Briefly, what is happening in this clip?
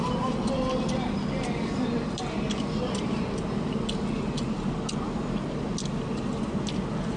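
Crispy fried chicken being eaten: scattered sharp crunches and mouth clicks over a steady low hum of the car and street traffic.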